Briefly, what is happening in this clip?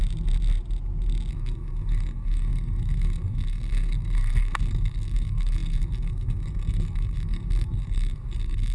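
Steady low rumble of a car driving, heard from inside the cabin: engine and tyre noise.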